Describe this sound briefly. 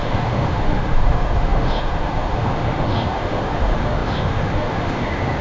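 Outdoor ambience: a steady low rumble.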